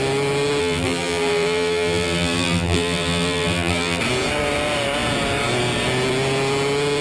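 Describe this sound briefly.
A 270 micro sprint car's single-cylinder four-stroke engine at full race pace, heard close up from the cockpit. The pitch climbs along the straights and drops briefly several times as the throttle is lifted for the corners.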